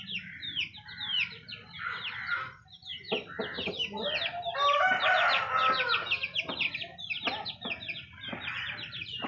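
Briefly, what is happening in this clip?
Aseel chickens clucking, with a chick's rapid, high peeping running through most of it.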